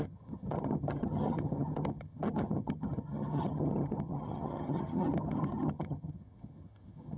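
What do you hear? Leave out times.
Handling noise from a telescoping camera pole being raised and swung: a dense, uneven rumble with many sharp clicks, knocks and scrapes.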